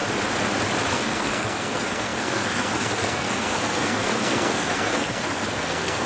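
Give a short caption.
Shallow river rushing and splashing over rocks in small rapids: a loud, steady roar of whitewater.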